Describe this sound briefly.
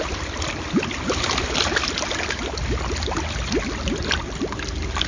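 Shallow seawater splashing and lapping around shoreline rocks, with water sloshing and gurgling as plastic bottles are dunked under the surface to fill with seawater.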